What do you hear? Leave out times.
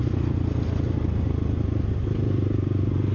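Enduro dirt bike engine running steadily under light throttle while riding a rough forest trail, its pitch shifting a little with the throttle.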